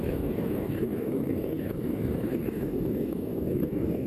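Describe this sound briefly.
Wind buffeting the microphone of a pole-mounted camera during a tandem paraglider flight, a loud, steady low rush.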